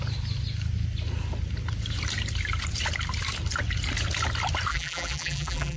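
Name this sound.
water splashing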